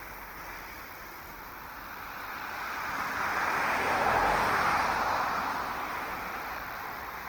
Roesels bush cricket on verge
Hertfordshire, UK, 16 August 2010, 10:53